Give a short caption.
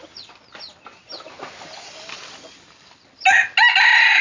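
Jungle fowl roosters crowing.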